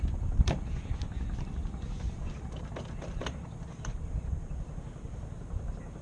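Rental go-karts waiting with their engines running: a low, uneven rumble, with a few sharp clicks, the loudest about half a second in.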